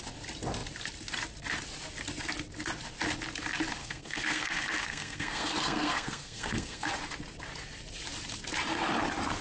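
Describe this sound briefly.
A soaked chunk of dusty concrete being squeezed and crumbled by hand in water, making wet, gritty crunching and crackling. The crunching comes in bursts.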